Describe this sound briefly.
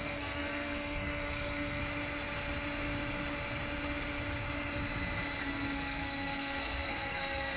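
Power drill running continuously as it bores into the steel frame of a Jeep TJ with an unlubricated high-speed-steel 1/4-20 drill-tap bit.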